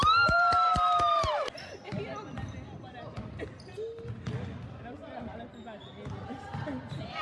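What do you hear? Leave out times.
Basketball game in a gym: a ball bouncing on the hardwood court, with echoing voices from spectators and players. Several loud held cries come through.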